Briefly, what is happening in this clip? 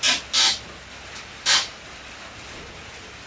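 Handling noise from a small old television set being lifted onto a wall shelf.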